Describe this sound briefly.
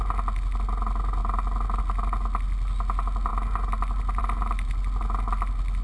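A four-wheeler's engine idling steadily: an even, unbroken low drone.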